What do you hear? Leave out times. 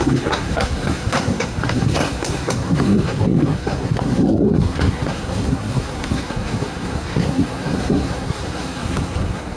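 Dogsled moving over snow behind a pair of sled dogs: runners scraping and crunching along the packed trail, with wind on the microphone.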